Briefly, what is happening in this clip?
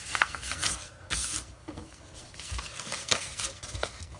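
A sheet of printer paper being folded and creased by hand on a tabletop: faint, irregular rustling and crinkling as the paper is turned and pressed flat.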